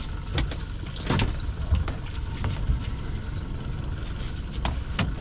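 Small boat on the sea: water slapping against the hull with scattered knocks, over a steady low rumble.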